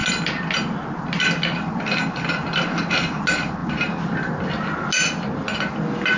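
Light metal-on-metal clinks, taps and scrapes as a steel square-tube lifting bar and its ring fitting are handled and fitted on a lathe-style chuck, with a sharper metallic clack about five seconds in.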